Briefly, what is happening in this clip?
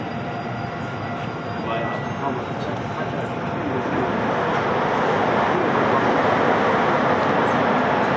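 Inside a Korail Gyeongchun Line electric commuter train coming to a stop at a station.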